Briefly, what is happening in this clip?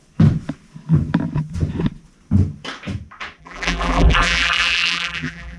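Footsteps and knocks on a wooden cabin floor.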